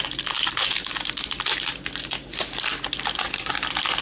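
Small plastic Mega Construx building pieces clicking and rattling against each other, mixed with the crinkling of a plastic parts bag as they are handled; a rapid, irregular string of light clicks.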